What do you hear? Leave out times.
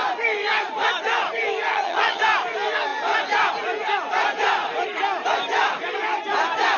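A large crowd of men shouting and yelling together at close range, loud and continuous, with frequent sharp knocks mixed in among the voices.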